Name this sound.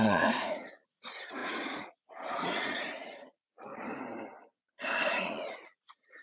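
breathing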